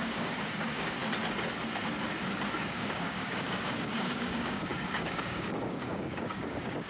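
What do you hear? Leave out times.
SR Schools Class 4-4-0 steam locomotive 'Cheltenham' starting a train, with a loud steam hiss from its open cylinder drain cocks pulsing with each exhaust beat.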